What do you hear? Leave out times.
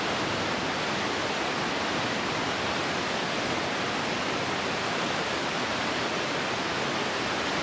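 The Aare river rushing as white water through its narrow rock gorge.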